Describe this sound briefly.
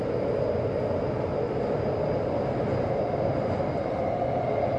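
Taipei Metro C371 train running, heard from inside the passenger car.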